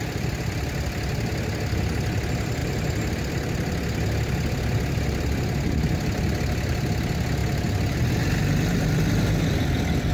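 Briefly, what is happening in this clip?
Road traffic rolling slowly past at close range: pickup truck and SUV engines and tyres, over a steady low rumble of wind on the microphone.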